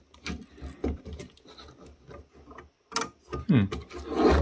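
Small clicks and knocks of a circuit board and display assembly being worked loose from a plastic housing, the sharpest about three seconds in. A brief voice-like sound near the end.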